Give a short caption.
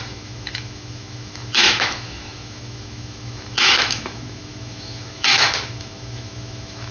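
Wheeled tile nippers snapping small bits off the edge of a ceramic tile to round it into a circle.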